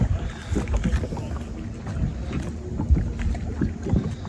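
Wind buffeting the microphone, with small waves lapping and knocking irregularly against the side of a drifting boat.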